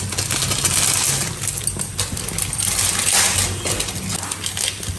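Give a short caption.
Irregular clinks and clanks of metal kitchenware: steel pots, a steel mixer-grinder jar and a metal spoon on an iron tawa, some with a short ring.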